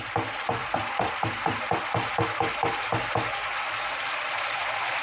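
A wooden spoon knocks against a frying pan about four times a second while stirring livers simmering in oil and white wine, over a steady sizzle. The knocking stops about three and a half seconds in, leaving the sizzle alone.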